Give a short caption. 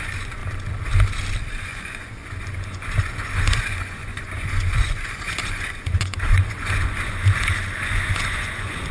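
Skis sliding and scraping over snow on a downhill run, heard from a helmet-mounted camera, with low wind rumble and repeated thumps as the skis ride over bumps.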